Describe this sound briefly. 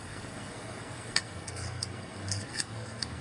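Metal pipe driven down over a ceiling fan motor shaft to seat a ball bearing onto the shaft and stator.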